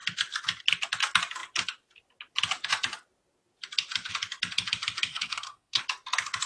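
Fast typing on a computer keyboard in four bursts of rapid keystrokes, with short pauses between them.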